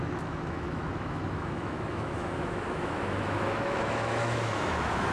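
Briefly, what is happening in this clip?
Street traffic ambience: cars and other vehicles passing, their engine hum and tyre noise swelling and fading.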